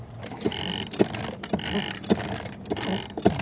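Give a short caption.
Anchor being hauled up by hand.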